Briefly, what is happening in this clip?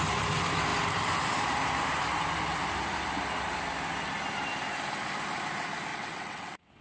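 SNCF X 73500 diesel railcar approaching and running in alongside the platform.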